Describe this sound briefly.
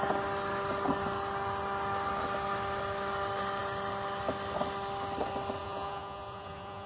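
Ambrogio L300 Elite robotic lawn mower running.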